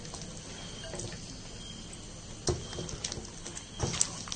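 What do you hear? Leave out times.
Hands kneading raw chicken pieces in a thick egg-and-onion batter in a stainless steel bowl, working the marinade into the meat: faint, irregular wet squelching with scattered small clicks.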